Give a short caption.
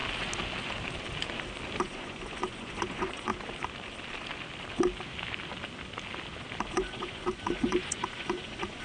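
Mountain bike rolling down a loose gravel road: tyres crunching and hissing over the stones, with many sharp clicks and rattles from stones and the bike.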